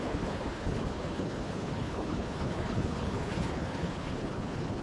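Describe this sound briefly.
Sea waves breaking and washing up on a beach: a steady rush of surf that swells louder a few times as larger waves come in.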